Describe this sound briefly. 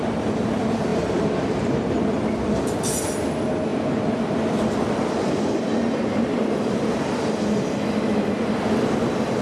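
A train rolling past at close range.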